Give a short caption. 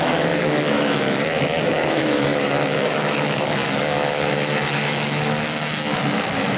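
Several 150 cc racing kart engines running hard together, each pitch rising and falling again and again as the karts accelerate out of the turns and ease off into them.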